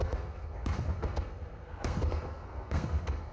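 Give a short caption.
Aerial firework shells bursting in rapid succession, many sharp booms over a continuous deep rumble.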